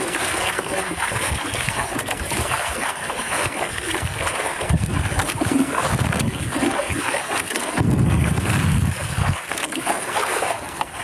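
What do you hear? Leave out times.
Seawater splashing and sloshing as a long-handled scoop net is swept and plunged through the water beside a small boat.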